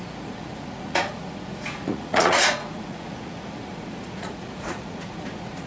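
Metal parts and tools clinking and clattering against a sheet-metal drip tray as a brake master cylinder is handled and set down. There is a sharp click about a second in, a louder rattling clatter near the middle, and a few light ticks later on.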